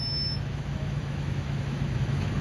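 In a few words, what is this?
truck engine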